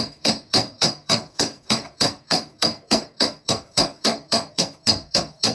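Hammer blows on sheet metal laid over a small steel bench anvil, flattening the metal: a steady run of about three to four strikes a second, each with a short metallic ring.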